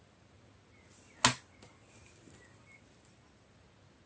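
Coloured pencils being handled on a desk: one sharp click about one and a half seconds in as a pencil is picked up, then a few light taps and clicks.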